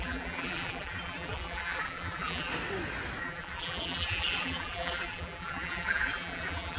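Crows cawing several times, with short calls every second or so, over a steady low background rumble.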